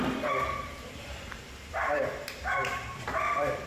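Goats bleating, about four short calls: one at the start and three close together in the second half.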